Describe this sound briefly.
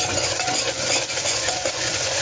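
Chopped onion and grated ginger sizzling steadily in hot oil in a metal pressure cooker, stirred with a steel ladle that scrapes and clicks against the pot.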